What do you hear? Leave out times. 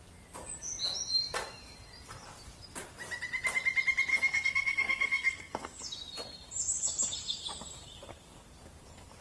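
Songbirds calling in woodland.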